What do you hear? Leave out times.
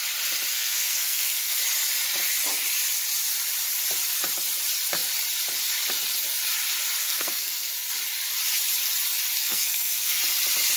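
Bacon sizzling in a frying pan: a steady hiss with scattered crackles and pops.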